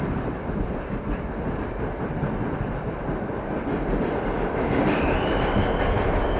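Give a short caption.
R62A subway car running between stations, heard from inside the car: a continuous rumble of wheels on track that grows louder.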